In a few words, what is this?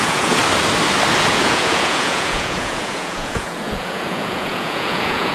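surf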